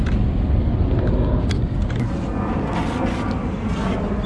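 Steady low rumble of wind buffeting the camera's microphone, with a few faint ticks.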